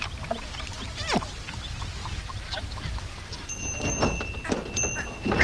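Village outdoor ambience with scattered short bird calls, including one falling call about a second in. From about three seconds in, a steady high whine sets in together with a run of short knocks.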